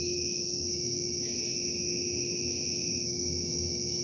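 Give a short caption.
A steady high chorus of crickets over a constant low machinery hum with a steady droning tone. The hum is the industrial production noise being recorded as a disturbance. A few shorter, higher tones come and go over it.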